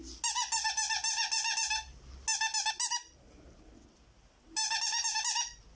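Small squeaky pet toy sounding in three bursts of fast, warbling squeaks, each held on one pitch: the first lasts about a second and a half, then a short one, then another near the end.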